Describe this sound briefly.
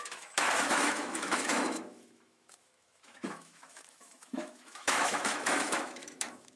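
Repeated crashing and rattling of a gutted Sanyo EM720 microwave oven's sheet-metal shell being kicked and smashed apart, about ten separate blows with short pauses between.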